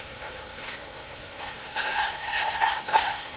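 Butter melting and sizzling with onion and garlic in a stainless steel saucepan, stirred with a wire whisk that clicks against the pan. The sizzle grows louder and more crackly about one and a half seconds in.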